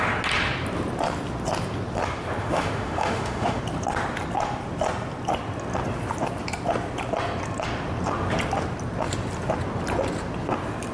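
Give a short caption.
Close-miked chewing of seafood.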